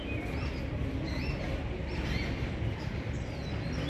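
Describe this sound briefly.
Birds chirping over a steady low background rumble.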